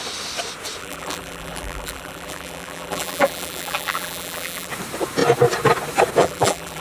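Light knocks and clanks of a sheet-metal tank being handled and seated onto a diesel engine's top. There is one sharp tap about three and a half seconds in, then a quick cluster of several taps and knocks in the second half.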